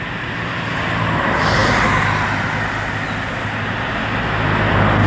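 Road traffic: vehicles passing, heard as two swells of tyre and engine noise, one peaking about one and a half seconds in and a louder one near the end with a low engine hum under it.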